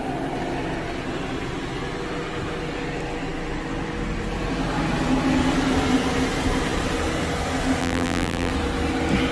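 A car's engine running and its tyres rolling at low speed, heard from inside the cabin as the car pulls forward; a steady hum that grows a little louder about halfway through.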